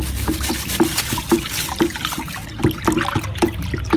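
Water being stirred vigorously in a bucket with a wooden stick, sloshing, with quick irregular knocks of the stick, several a second, as nitrosol (CMC) thickener powder is poured in; the fast stirring keeps the powder from caking into lumps.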